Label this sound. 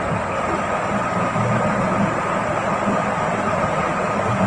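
background noise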